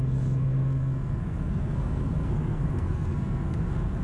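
Cabin noise of a BMW M340i xDrive cruising at highway speed: a steady low rumble of tyres and drivetrain, with a low drone that drops away about a second in.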